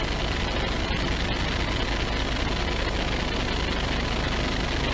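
Roadside traffic noise from a jam of cars and vans: engines running under a steady, even noise with strong low end.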